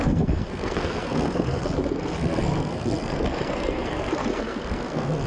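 Loud, steady rushing noise with a low buffeting rumble: wind on the microphone at the shoreline.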